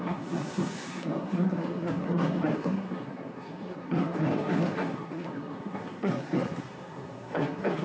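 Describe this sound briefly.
Running noise inside a JR Kyushu 813 series electric multiple unit, heard from the motor car, as the train rolls into a station: irregular sharp clacks of the wheels over rail joints and pointwork.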